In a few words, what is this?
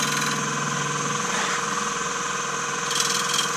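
wood lathe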